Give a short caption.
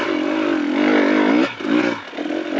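KTM dirt bike engine revving up and down again and again as the throttle is opened and rolled off, its pitch rising and falling.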